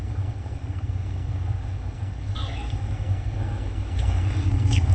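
Newborn kitten, under a week old, giving a thin high mew that wavers and falls about two and a half seconds in, and a shorter one around five seconds. A low steady rumble runs underneath and grows louder near the end.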